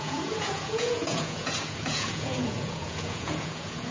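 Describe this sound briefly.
Burong isda (fermented rice and fish) with tomatoes sizzling in a metal wok while a spatula stirs and scrapes it, with a few sharp clicks of the spatula against the pan.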